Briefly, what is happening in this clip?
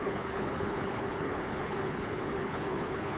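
Diesel locomotive of a short passenger train running steadily as it approaches.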